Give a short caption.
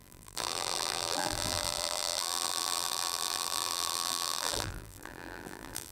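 Handheld power drill boring a hole into a small resin part with a twist bit.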